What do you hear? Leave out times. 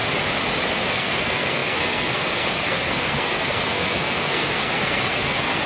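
Creek water rushing and splashing over boulders in steady whitewater below a waterfall, a dense, even roar.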